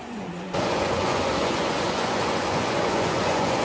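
Fast-flowing floodwater of a river in flash flood, a loud steady rush of water that cuts in abruptly under a second in.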